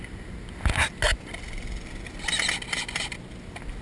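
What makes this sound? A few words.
airsoft gun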